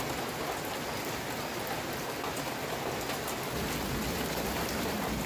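Heavy rain falling steadily, with a few sharp ticks scattered through it. A little over three seconds in, it gets louder and deeper.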